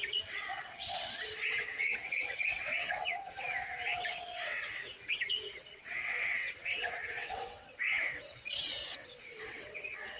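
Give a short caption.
Red-vented bulbul nestlings begging: many rapid, high chirps coming in uneven bursts. Beneath them runs a steady, high insect buzz.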